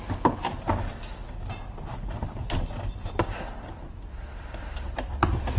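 Irregular clicks and light knocks from a mostly ABS-plastic Franchi SAS 12 airsoft pump shotgun replica being handled and turned over in the hands.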